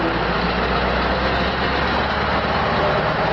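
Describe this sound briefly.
Scania R620's V8 diesel engine running steadily as the truck drives, heard from inside the cab along with road noise.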